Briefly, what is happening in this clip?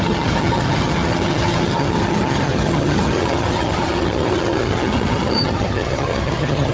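Shantui DH17C3 crawler bulldozer working: its diesel engine running steadily under load, with the clatter of its steel tracks.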